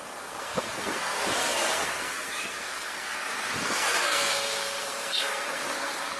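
Wind buffeting the microphone while riding along a road, with passing cars swishing by close alongside; the loudest pass is about four seconds in. There are a couple of short knocks near the end.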